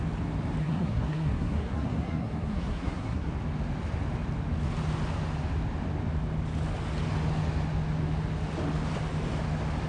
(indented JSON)
{
  "title": "North Thames side atmosphere mid tide waves, Thames Exchange, Queen St Pl, London, UK - North Thames side atmosphere mid tide waves",
  "date": "2022-05-17 11:45:00",
  "description": "This section of the Thames footpath passes under bridges and follows narrow lanes. The air conditioning in the adjacent buildings gives a unchanging airy drone - essentially a constant sonic fog - which envelopes all other sounds. When the tide is down waves on the beach are heard, as are more distant traffic, sirens or planes. Right behind me is one air conditioning outlet. Others are either side. The view is potentially interesting, but it is not a place to linger.",
  "latitude": "51.51",
  "longitude": "-0.09",
  "altitude": "17",
  "timezone": "Europe/London"
}